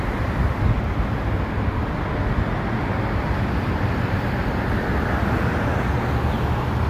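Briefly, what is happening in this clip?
A freight train of autorack cars rolling past, a steady low rumble of wheels on rail.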